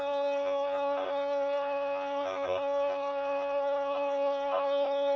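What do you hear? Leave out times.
A Spanish-language football commentator's goal call.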